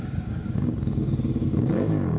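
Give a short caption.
Ducati Monster 1100 EVO's air-cooled L-twin engine running at operating temperature through a Competition Werkes GP slip-on exhaust, with quick throttle blips that rise and fall.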